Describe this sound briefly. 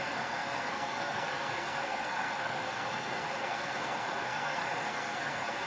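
Nail dust collector fan running steadily, a constant whir with a hum in it.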